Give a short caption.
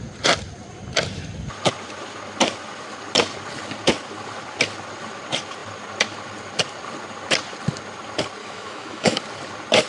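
Steady, rhythmic chopping.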